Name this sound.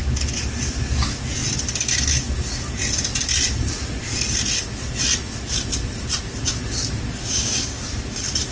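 knife whittling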